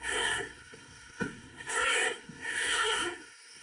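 Infant crying in three wails, each rising then falling in pitch, the last the longest.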